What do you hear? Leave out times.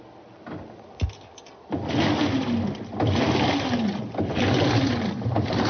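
Top-loading washing machine agitating a load of jeans.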